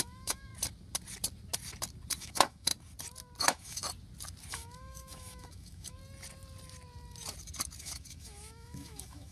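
A run of sharp knocks and clicks, quick at first and sparser later, with several short calls from chickens in between.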